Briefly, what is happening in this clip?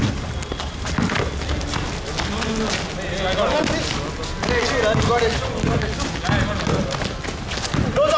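Basketball bouncing on a concrete court in a pickup game, a string of short knocks from dribbling and footwork, with players calling out to each other throughout.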